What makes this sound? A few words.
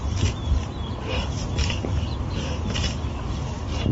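pasture ambience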